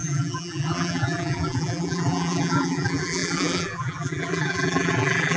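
A small motorcycle engine running close by, getting louder in the last couple of seconds, over the murmur of a crowd. The sound cuts off abruptly just before the end.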